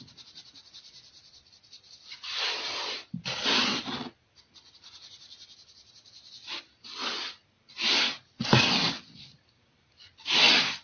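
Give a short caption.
Fingers rubbing and crushing clumps of baking soda against a stainless-steel mesh sieve, making gritty crunching scrapes.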